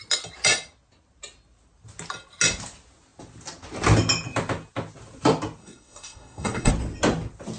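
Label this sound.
kitchenware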